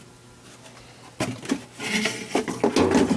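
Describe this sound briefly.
Handling noises from a plastic DVD case and paper inserts being moved about on a wooden table.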